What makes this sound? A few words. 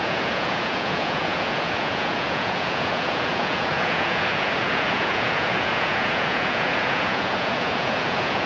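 rain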